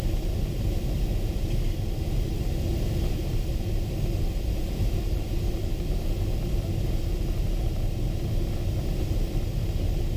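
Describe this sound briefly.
Steady low rumble of engine and airflow noise inside the cabin of a Boeing 777-200 airliner descending on approach, even throughout with no distinct events.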